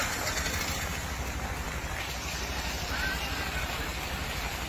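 Heavy rain falling on a flooded street, a steady hiss, with a vehicle engine idling close by underneath.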